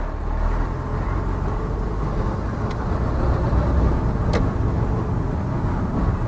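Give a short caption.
A vehicle driving along a road.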